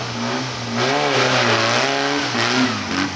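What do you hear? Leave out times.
Off-road trial buggy's engine revving hard as it climbs over rock blocks, the revs rising and falling several times.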